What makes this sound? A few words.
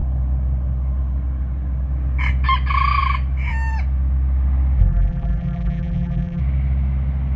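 junglefowl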